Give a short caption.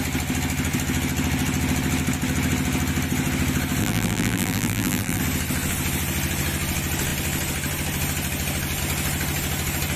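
Large sawmill band saw running steadily, a constant engine-like hum with no change in pitch or loudness, free-running between cuts.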